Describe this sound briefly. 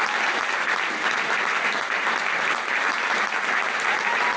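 Concert audience applauding, a dense, steady clapping of many hands that holds at an even level throughout.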